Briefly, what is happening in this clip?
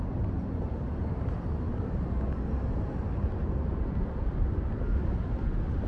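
Steady low rumble of city road traffic.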